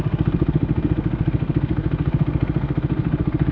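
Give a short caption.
Husqvarna Svartpilen 401's single-cylinder engine, fitted with an SC-Project aftermarket exhaust, idling steadily.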